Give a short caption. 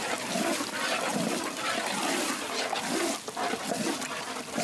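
Goat liver pieces frying and bubbling in hot spiced masala in a large cooking vessel, stirred with a wooden paddle, an irregular wet sizzle and gurgle.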